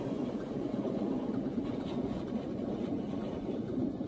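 Gas burner flame running with a steady rushing noise as it heats a block of ice.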